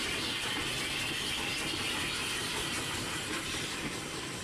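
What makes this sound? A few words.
steam train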